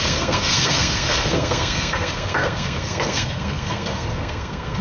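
Steam locomotive moving slowly, with a few loud hissing puffs of steam in the first two seconds and weaker ones after, over a steady low rumble and a few sharp metallic clanks.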